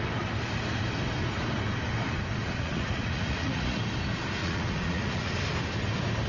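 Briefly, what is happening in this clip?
Freight train of grain hopper cars rolling past, a steady rumble with runs of quick wheel clicks over rail joints.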